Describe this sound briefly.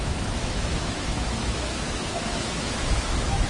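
Steady rushing outdoor noise with faint voices of people in the background.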